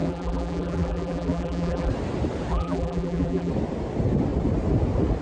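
Surf breaking and washing up a sandy beach, with gusty wind buffeting the microphone.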